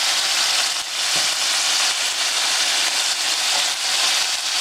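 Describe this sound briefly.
Pork tenderloin strips frying in hot oil in a stainless steel pan: a steady sizzling hiss.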